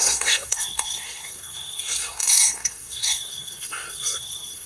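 Metal spoon clinking a few times against a ceramic bowl, with eating noises from someone eating out of the bowl; the loudest comes about halfway through. Night insects trill steadily underneath.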